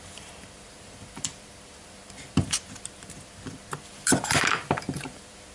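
Light metallic clicks and clatter of a screwdriver and small parts on an angle grinder's metal gear head while it is unscrewed and its cover lifted off. A few single clicks come first, then a denser clatter about four seconds in.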